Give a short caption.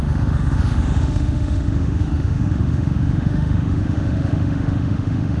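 Motor vehicle engine running steadily with a low hum.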